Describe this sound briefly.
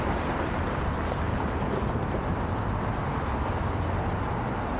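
Steady rushing noise of riding a bicycle through city streets: wind rumbling on a helmet-mounted camera's microphone, mixed with road traffic.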